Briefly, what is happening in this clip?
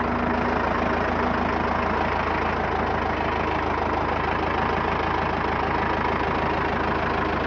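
Fendt tractor's diesel engine running steadily while working the front loader.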